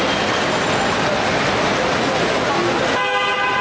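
A car horn sounds once near the end, a single held tone about a second long, over a steady din of traffic and chatter.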